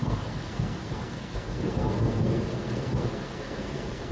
Parmiter street, London borough of Tower Hamlets, London - Thunder and rain
Thunder in London, recorded with Zoom H1 recorder.
Greater London, UK